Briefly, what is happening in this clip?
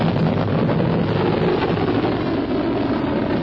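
Solid-propellant rocket motor of a Polaris missile burning steadily as the missile climbs after launch.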